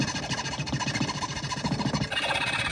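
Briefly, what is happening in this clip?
Small handheld rotary tool running with its bit against a silver spoon handle clamped in a vise, with a steady whine and a rough buzz.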